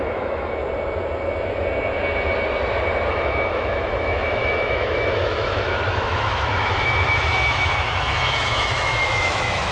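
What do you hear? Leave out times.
Boeing 737-300's twin CFM56-3 turbofans at takeoff thrust: a steady high whine over a broad jet roar, the whine edging slightly up in pitch.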